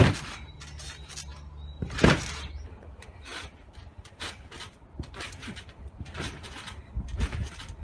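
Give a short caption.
Garden trampoline bounced on.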